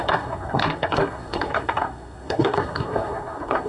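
Foosball table in fast play: a quick, irregular run of sharp clacks and knocks from the ball, the player figures and the rods.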